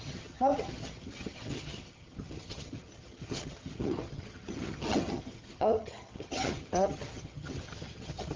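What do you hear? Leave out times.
Zipper of a sports bag being pulled shut in a series of short, uneven strokes.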